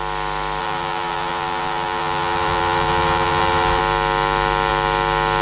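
Steady electrical mains hum with a stack of overtones over a hiss, picked up in the audio line, growing slightly louder about one and a half to two and a half seconds in.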